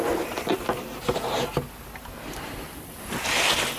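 Cardboard shipping box being opened and handled: scattered soft rustles and taps, then a longer scrape of cardboard near the end.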